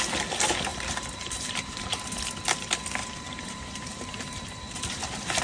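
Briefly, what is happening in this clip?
Irregular light knocks and clatter over a steady low hum, from a catch of live climbing perch being handled.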